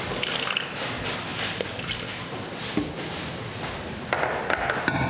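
Light kitchen handling sounds: a few small clicks and knocks of containers and utensils on a countertop, with a short cluster of them about four to five seconds in.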